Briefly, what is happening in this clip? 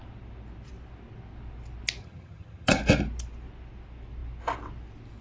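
Scissors handled and set down on a wooden tabletop beside a crocheted piece: a few short clicks and knocks.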